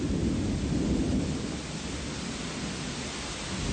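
A roll of thunder breaks in suddenly and rumbles on, loudest in the first second and a half and then easing, over a steady hiss of rain.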